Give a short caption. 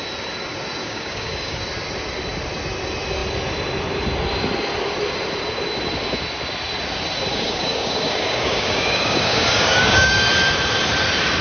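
Wide-body twin-jet cargo plane's engines spooling up for takeoff.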